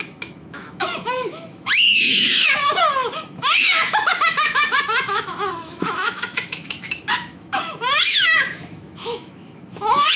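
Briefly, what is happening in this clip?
A baby laughing in repeated fits of high giggles and belly laughs, with short pauses between the fits.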